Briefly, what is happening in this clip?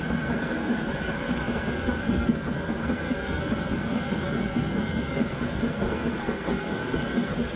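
Talyllyn Railway steam locomotive 'Tom Rolt' and its narrow-gauge train running along the line: a steady rumble of wheels on rail.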